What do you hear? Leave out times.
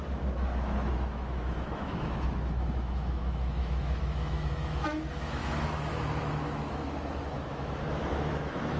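Heavy diesel tractor-trailer trucks running past under load, their engines loud and steady. Air horns sound a few times.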